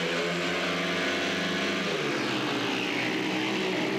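Four speedway motorcycles, 500 cc single-cylinder methanol engines, revving hard as they launch from the starting tapes and race away. The pitch shifts about two seconds in.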